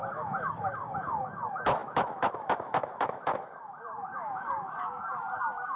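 Police car siren yelping rapidly, about three to four sweeps a second. About one and a half seconds in, seven loud gunshots ring out in quick succession over about a second and a half, close by.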